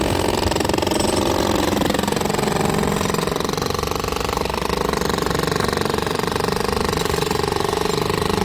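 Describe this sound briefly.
Several jackhammers hammering at once, chiselling into a concrete slab: a loud, continuous rattle of overlapping blows with no pauses.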